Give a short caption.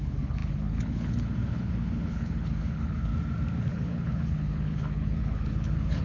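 Lifted Jeep Grand Cherokee engine running at low revs as the 4x4 crawls over a muddy, rocky forest track, the pitch rising and falling a little with the throttle. A faint high whine sits over the engine through most of it, with scattered clicks and snaps from the tyres on stones and twigs.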